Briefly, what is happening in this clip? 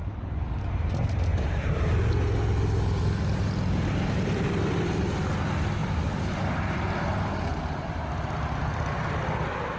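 Airbus A320's twin jet engines running at high power on the landing rollout, plausibly reverse thrust as the jet brakes with its spoilers up.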